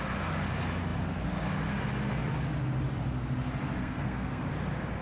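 A motor vehicle engine running steadily with a low hum, with road or traffic noise around it.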